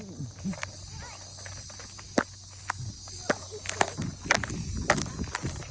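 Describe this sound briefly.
Footsteps on grass and irregular knocks from the handheld phone as the person filming walks, over a steady high chorus of crickets. A faint child's voice calls now and then.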